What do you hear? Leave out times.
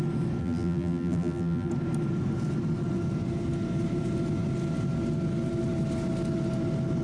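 Steady in-cabin drone of a Boeing 777-200ER climbing after takeoff, heard by the wing: a deep, even rush of engine and airflow noise with a thin steady whine from the engines above it.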